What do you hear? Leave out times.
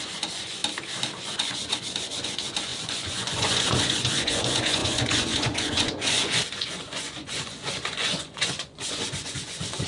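Rough, continuous scraping and rubbing on a hard surface.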